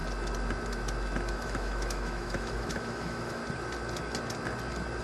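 Small scattered clicks and ticks of a screwdriver and a wire being worked into a DC plug's screw terminal, over a steady low rumble and a faint steady whine.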